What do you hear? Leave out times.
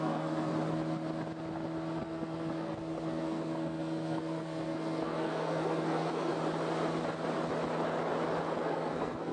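Small boat's outboard motor running at a steady cruising speed, heard from on board, with water rushing along the hull and wind on the microphone.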